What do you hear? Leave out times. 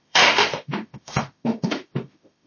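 Irregular bursts of crinkling and rustling as a hockey card pack's wrapper is torn open and the cards handled, with a few light knocks.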